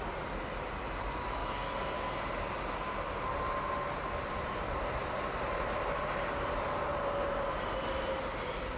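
Steady outdoor hum of distant engines or machinery, with a faint tone that rises slightly in pitch and then slowly falls.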